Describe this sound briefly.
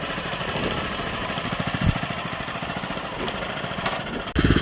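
Honda FJ500 DLX rotary tiller's small petrol engine running steadily while its prototype spring tines dig through soil.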